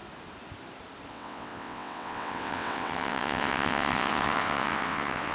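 EN57 electric multiple unit passing on the line, a rushing noise of wheels on rails that grows steadily louder as the train nears and peaks near the end. Wind buffets the microphone underneath.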